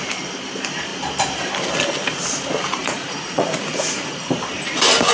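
A spoon stirring thick beetroot halwa, scraping and knocking against the pan in scattered light clicks, with a louder clatter about five seconds in.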